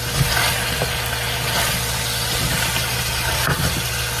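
Squash, okra and bitter melon sautéing with shrimp paste in a stainless steel skillet, sizzling steadily while being stirred. A utensil knocks sharply against the pan once, about three and a half seconds in, with a few lighter taps around it.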